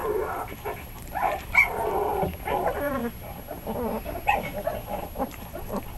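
A litter of three-week-old pit bull puppies crying, with many short, overlapping calls as they crawl and tussle over one another.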